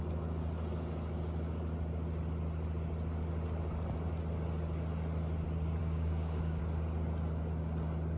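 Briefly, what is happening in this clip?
Fishing boat's inboard engine running steadily at cruising speed, a low even drone.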